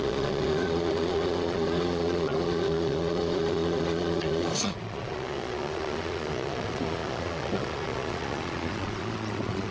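Off-road vehicle engine running steadily with a strong steady whine. About halfway through it changes abruptly to a quieter, lower steady engine hum.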